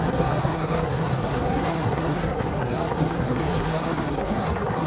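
Steady rush of wind and road noise in the open bed of a pickup truck towing a travel trailer at speed, with the truck's low drone underneath.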